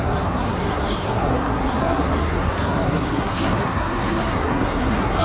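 Small birds chirping in short, high notes every second or so over a steady outdoor background hum.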